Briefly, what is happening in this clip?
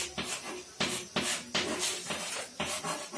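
White chalk writing on a chalkboard: a quiet, irregular run of short taps and scrapes as each stroke of the letters is drawn.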